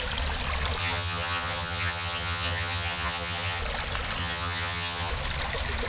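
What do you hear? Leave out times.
Very small mountain stream running and trickling over rocks: a steady, even rush of shallow water.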